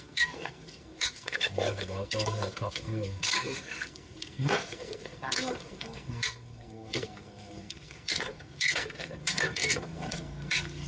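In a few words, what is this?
stirring pot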